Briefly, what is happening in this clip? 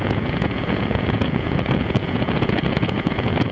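Wind buffeting the microphone over the boat's engine running as it moves through the water.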